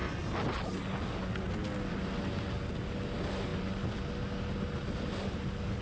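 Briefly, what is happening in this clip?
Racing speedboat's engine running at steady high speed as the hull skims across open water, with wind buffeting the microphone.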